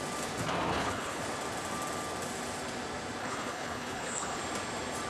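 Robotic car-body assembly line running with a steady machinery hum. About half a second in there is one loud, sudden burst of noise that fades within about half a second.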